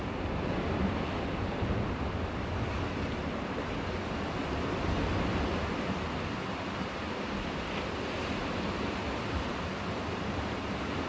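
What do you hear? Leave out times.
Ocean surf washing and breaking among the rocks of a rocky shore, a steady rush that swells and eases.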